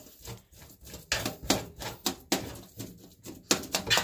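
Irregular short knocks and scrapes of kitchen work on raw mullet flesh for fish-cake paste, about two a second.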